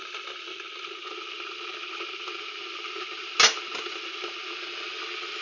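Electric kettle heating, a steady hissing noise, with one sharp knock about three and a half seconds in.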